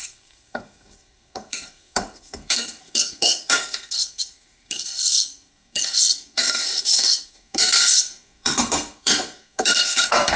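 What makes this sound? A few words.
pots and utensils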